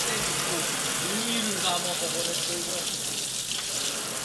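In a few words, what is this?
water tap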